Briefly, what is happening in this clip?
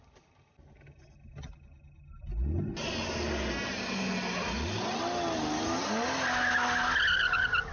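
Car revving hard as it pulls away.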